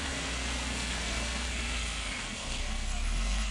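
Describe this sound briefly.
Volvo L70F wheel loader's six-cylinder diesel engine running and revving up and down as the loader manoeuvres and pushes into a gravel pile.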